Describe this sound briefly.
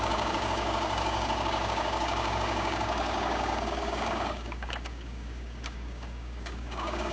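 Computerised sewing machine stitching steadily.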